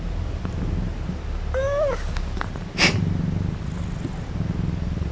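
A sleepy cat purring faintly, with one short, soft meow-like call about one and a half seconds in. A single sharp click follows about a second later.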